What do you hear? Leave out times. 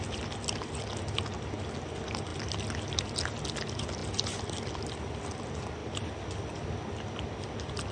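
A dog lapping and chewing soupy food from a bowl, close to the microphone: continual wet slurps, smacks and small clicks of tongue and jaw.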